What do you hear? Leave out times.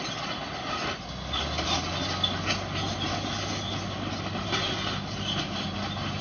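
Shantui crawler bulldozer's diesel engine running under load, with its steel tracks clanking and squealing. The engine note dips and picks back up several times as the machine works.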